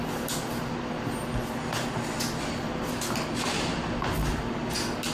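Light clicks and taps of Crayola markers and paper being handled on a wooden table, with a soft thump about four and a half seconds in, over a faint steady hum.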